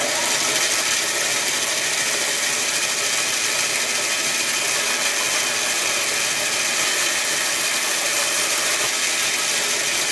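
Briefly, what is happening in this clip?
Bandsaw running and cutting a small block of wood.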